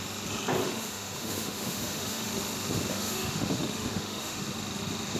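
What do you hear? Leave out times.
Semi-automatic hydraulic double-die paper plate making machine running: a steady hum from its hydraulic pump motor, with a few sharp clicks.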